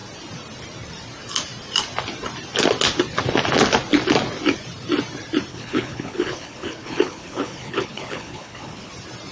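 Ridged potato chips crunching as a person bites and chews with immediate dentures worn without adhesive. Two sharp snaps of the bite come first, then a burst of dense crunching, which eases into steady chewing, two or three strokes a second, that fades out near the end.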